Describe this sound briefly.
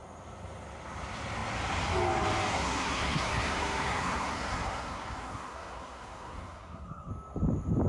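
SJ X2000 express train passing through a station at speed.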